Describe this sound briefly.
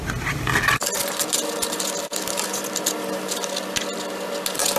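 Scissors snipping as sparkly tape is trimmed along the edge of a plastic soda-bottle face shield: a scatter of small clicks.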